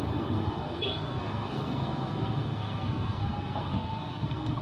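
Steady rumble of street traffic passing, with a short metallic clink about a second in.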